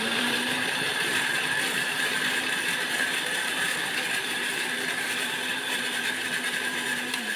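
Electric countertop blender running, puréeing soaked dried chillies, ginger, an egg and a little water into a wet paste. The motor spins up quickly at the start, runs at a steady pitch, and winds down with a falling pitch near the end after it is switched off.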